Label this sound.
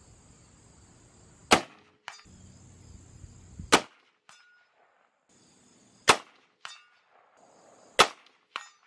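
rifle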